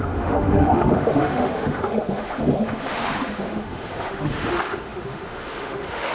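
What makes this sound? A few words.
water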